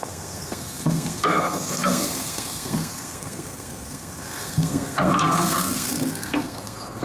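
Beef steaks sizzling on the hot grate of a Broil King gas grill as they are lifted off with metal tongs. A few sharp clicks and scrapes of the tongs on the grate come about half a second in and again about four and a half seconds in.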